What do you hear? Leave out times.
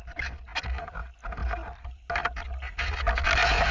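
Underwater sounds around a spearfisher's camera in a river: knocks and scrapes from handling the gear.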